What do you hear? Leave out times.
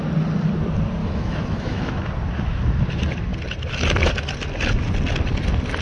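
Mountain bike riding along a dirt trail: a steady rumble of wind on the microphone and tyre noise, with repeated bursts of crackling and rattling.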